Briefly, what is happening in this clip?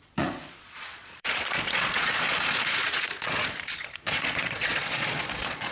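A clear plastic bag crinkling as hands rummage through it, with the metal furniture screws, washers and Allen key inside clinking against each other.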